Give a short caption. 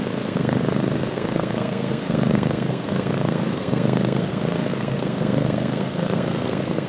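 Cat purring, soft and steady without a break.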